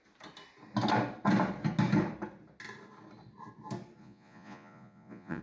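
Metal clunks and rattling as a replacement magnetron is handled and seated in a microwave oven's housing. A loud cluster of knocks comes about half a second in, followed by lighter scattered clicks.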